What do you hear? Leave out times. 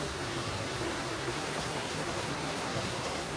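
Floodwater rushing through a street in heavy rain: a steady, unbroken wash of water noise.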